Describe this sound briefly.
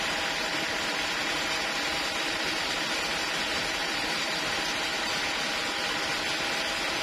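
Portable bandsaw sawmill running steadily at a constant speed, its engine and spinning blade giving an even mechanical drone with a few steady whining tones.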